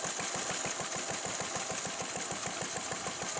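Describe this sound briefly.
Vintage stationary engines running with a steady, rapid firing beat.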